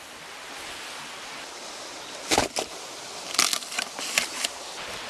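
A creek rushing steadily, with a sharp knock about two and a half seconds in and a few lighter clicks a second or so later.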